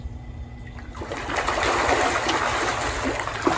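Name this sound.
fish splashing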